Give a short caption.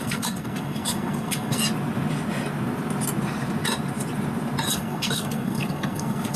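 Metal spoon and fork clinking and scraping against a ceramic plate of rice, in many irregular sharp clicks, over a steady low hum.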